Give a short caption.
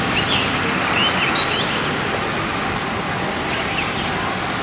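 Steady background hiss of open air, with a small bird giving short, high chirps now and then.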